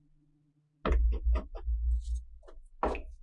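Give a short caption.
Metal knocks and bursts of rattling clatter as rusted metal parts are handled at a vise.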